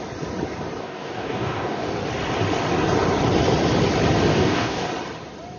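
Small waves breaking on a sandy beach and washing up the shore. The surf swells about two seconds in, is loudest a little past the middle, and falls away near the end.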